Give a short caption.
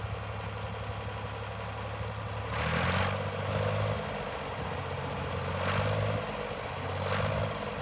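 David Brown 880 tractor's three-cylinder engine running at low speed as the tractor is driven.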